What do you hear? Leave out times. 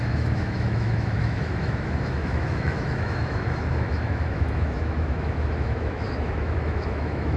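SCT class diesel-electric locomotive running light engine (no train behind it), its diesel engine giving a steady low hum that slowly fades as it moves away.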